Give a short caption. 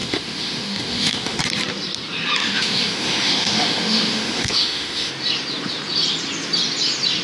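Small birds chirping repeatedly in the open air.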